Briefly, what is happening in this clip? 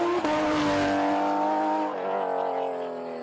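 Rally car engines revving hard as cars pass one after another, pitch climbing steeply through the gears and falling away on lifts and braking, several times over.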